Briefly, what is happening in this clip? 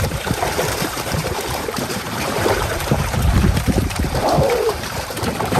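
A net full of fish thrashing and splashing hard in shallow water, a dense, continuous churning with irregular heavier splashes throughout.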